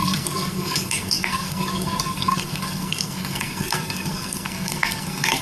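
Spoon or whisk stirring in a bowl, with faint, irregular clinks and ticks against the bowl, as the warm semolina-milk mix is blended into beaten eggs. A low steady hum runs underneath.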